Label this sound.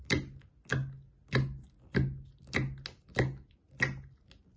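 slime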